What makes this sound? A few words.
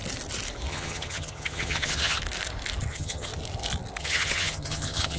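cellophane wrapper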